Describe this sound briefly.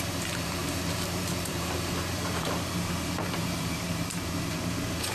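Kitchen scissors snipping and cracking through the shells of steamed king crab legs: a string of irregular sharp clicks and crunches. Under them runs a steady low machine hum.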